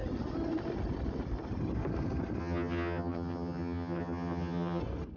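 Steady road and wind noise of a vehicle moving at highway speed, heard from inside, with a few brief sharper noises near the middle.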